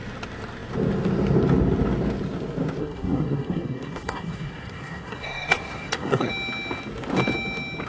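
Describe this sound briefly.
Rain pattering on a car's roof and windshield while thunder rolls several times in long, deep rumbles.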